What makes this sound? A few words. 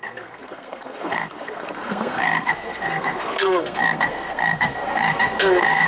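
frogs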